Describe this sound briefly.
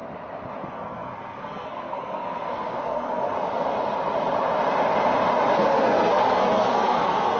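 Water splashing hard against a 2013 Range Rover's wheel as it fords a shallow river.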